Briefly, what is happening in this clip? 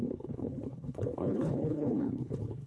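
Several lions growling and snarling at one another at close quarters.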